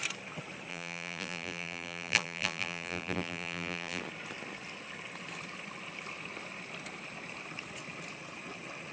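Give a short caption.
Irregular clicks and taps of stiff plastic and wire being handled: slotted strips of blue PVC pipe bound with wire, worked and fitted by hand.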